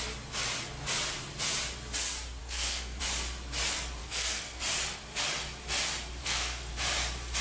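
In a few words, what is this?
steam locomotive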